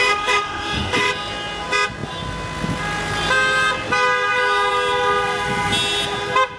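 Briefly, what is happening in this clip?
Several car horns honking in traffic.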